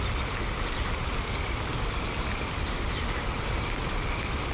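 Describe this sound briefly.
Frogs croaking in a chorus of short, repeated calls over a steady hiss of falling rain.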